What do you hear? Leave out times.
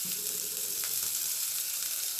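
Hot oil sizzling in a nonstick frying pan as chopped onion and green chilli fry over spluttering mustard seeds. A steady hiss with a few sharp pops.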